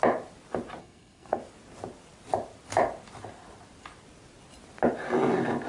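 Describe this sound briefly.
Chef's knife cutting down through a brownie with a crunchy walnut topping and knocking onto a wooden cutting board.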